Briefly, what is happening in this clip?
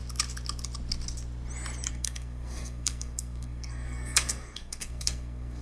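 Computer keyboard typing.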